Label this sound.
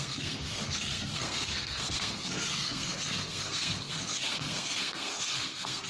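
whiteboard eraser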